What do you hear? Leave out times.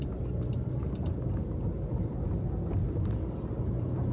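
Road and engine noise inside a moving car's cabin: a steady low rumble.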